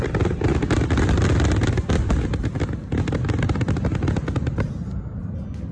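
A barrage of fireworks: a dense, rapid crackle of many small pops over a heavy low rumble, loud, thinning out about four and a half seconds in.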